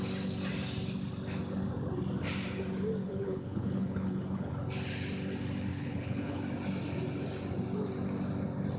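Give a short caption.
Pontoon boat's motor running steadily at cruising speed, with the rush of water and wind along the hull.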